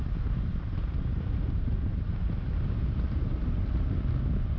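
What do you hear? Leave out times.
BMW F800GS parallel-twin engine running through its stock exhaust while riding, under steady wind noise on the microphone.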